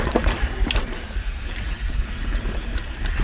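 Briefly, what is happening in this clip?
YT Tues CF Pro 2019 downhill mountain bike descending a rough trail at speed, recorded up close by its mounted action camera: tyres rolling over dirt and rocks, with a constant rattle of knocks from the chain and suspension, and wind buffeting the microphone.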